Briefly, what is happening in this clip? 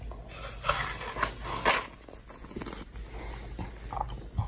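Chimpanzee biting and chewing watermelon flesh, faint and close-up.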